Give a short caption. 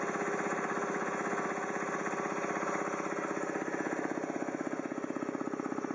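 Ingersoll Rand T30 two-stage piston air compressor, driven by a Baldor electric motor, running steadily with a rapid, even pulse.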